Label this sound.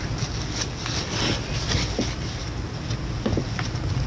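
paper pages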